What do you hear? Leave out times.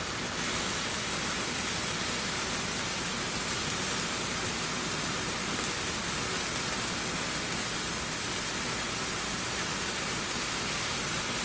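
Several Phantom neon sparklers burning at once, giving a steady, high fizzing hiss.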